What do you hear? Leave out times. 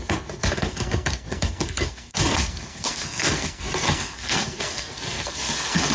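Clear plastic stretch wrap being cut and pulled off a couch: crackling and crinkling.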